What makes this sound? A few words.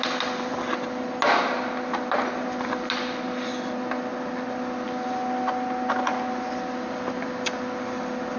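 MIG welder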